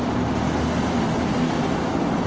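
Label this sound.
traffic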